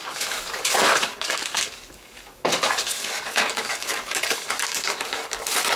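Paper rustling and crinkling with small plastic clicks and taps as toilet-paper-wrapped toy capsules are unwrapped and opened by hand. The sound dies away briefly a little after two seconds in, then comes back as rapid light clicking and crinkling.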